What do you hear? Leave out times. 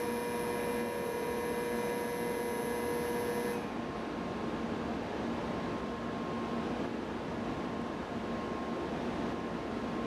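N700-series Shinkansen train humming steadily at the platform as it starts to pull away.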